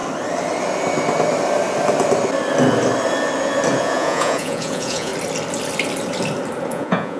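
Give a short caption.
Electric hand mixer running, its beaters working flour and milk into chocolate cake batter in a glass bowl.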